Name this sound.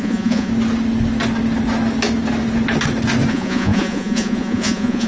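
parts handling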